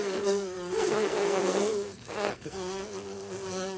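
A person imitating a buzzing fly with the mouth and voice: a steady, slightly wavering buzz that breaks off briefly a little past halfway and then carries on.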